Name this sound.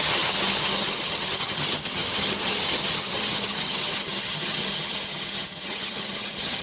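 turbine engine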